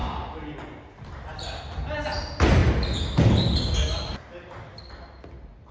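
A table tennis ball struck sharply right at the start, then scattered ball bounces and voices echoing in a large hall, loudest about two and a half to four seconds in.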